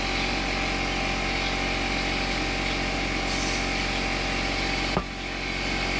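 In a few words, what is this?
machine hum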